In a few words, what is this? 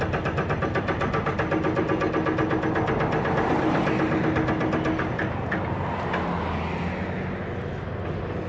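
hydraulic hammer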